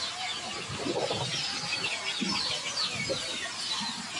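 Birds chirping in many short, falling notes, with a few brief low sounds in between.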